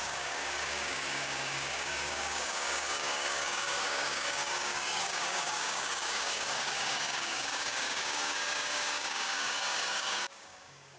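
Electric power tool motor whirring steadily at one pitch, then cutting off suddenly near the end.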